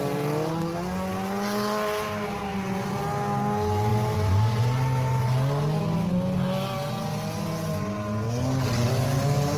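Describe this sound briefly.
Several figure-8 race cars' engines revving hard, their overlapping notes repeatedly climbing and dropping in pitch as the cars accelerate and back off around the track.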